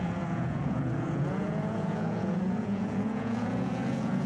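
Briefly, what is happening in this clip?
Several folkrace cars racing on dirt, their engines revving up and down in overlapping pitches as they jostle round the track, loud throughout.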